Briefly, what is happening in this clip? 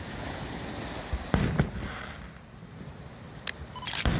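Aerial fireworks shells bursting.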